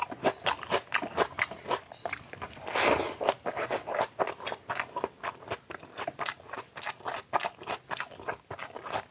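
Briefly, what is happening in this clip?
Close-miked wet chewing and mouth smacking of a man eating rice with fatty mutton and fish curry by hand: fast, continuous sticky clicks, with a few louder wet bursts along the way.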